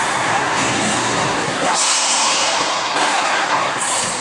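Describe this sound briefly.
Racquetball rally.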